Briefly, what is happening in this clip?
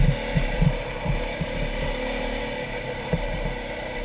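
Dirt bike engine running as the motorcycle climbs a rocky trail, with irregular low thumps from bumps and wind buffeting on the helmet-mounted camera.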